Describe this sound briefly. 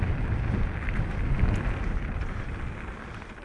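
Mountain bike tyres rolling and crunching over a gravel singletrack, with wind buffeting the camera microphone and a few louder knocks from the bike over bumps.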